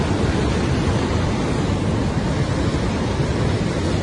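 Fast-flowing muddy floodwater rushing past in a steady, unbroken rush of water.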